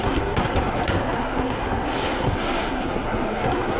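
Computer keyboard being typed on: faint, irregular keystrokes, most of them in the first second, with a few more clicks near the end.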